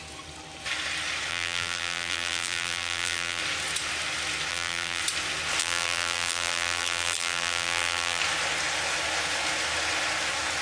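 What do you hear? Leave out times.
Food sizzling in a hot frying pan.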